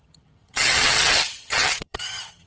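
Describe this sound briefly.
Cordless impact wrench run in about four short bursts, a couple of them with a rising whine as it spins up, taking out the bolts of a transmission's overdrive housing.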